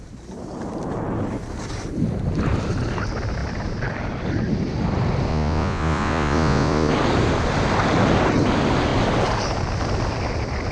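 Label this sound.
skiing wind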